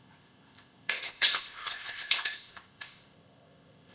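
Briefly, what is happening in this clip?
Steel parts knocking and clinking against the steel column of a homemade press brake while a drilled steel setup block and a roller-lever limit switch are set in place.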